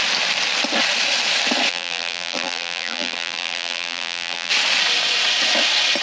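Sliced onions sizzling in hot mustard oil in a metal kadai, with a spatula scraping and knocking against the pan every second or so as they are stirred.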